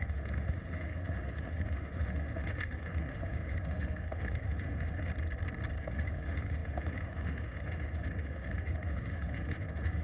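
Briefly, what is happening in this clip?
Steady wind and road rumble on a bicycle-mounted GoPro as the bike rides along asphalt.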